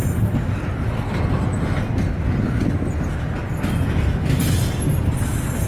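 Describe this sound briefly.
Norfolk Southern freight train rolling past, a steady rumble of wheels on the rails.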